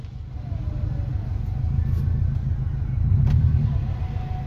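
Low, steady rumble of a 2003 Subaru WRX's engine and road noise heard inside the cabin while driving, swelling a little about three seconds in.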